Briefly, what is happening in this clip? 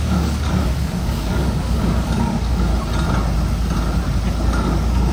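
Steam traction engine running as it drives slowly along a gravel road, a steady mechanical clatter.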